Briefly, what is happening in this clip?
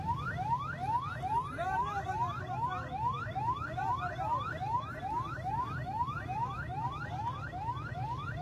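Ambulance siren on a rapid yelp.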